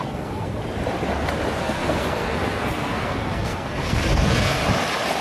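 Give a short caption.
Small waves washing onto a sandy beach, with wind rumbling on the microphone.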